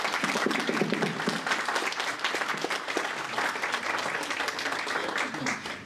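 Audience applauding, a dense patter of many hands clapping that dies away about five and a half seconds in, with a few voices mixed in.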